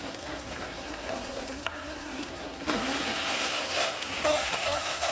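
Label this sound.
blender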